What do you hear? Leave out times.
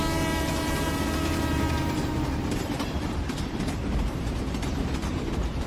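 Toy train running along its track with a steady hum and rattle, and two long train-horn blasts.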